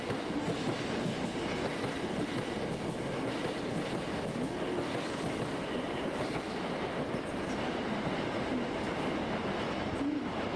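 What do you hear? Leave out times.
Hankyu 9300 series electric train pulling away.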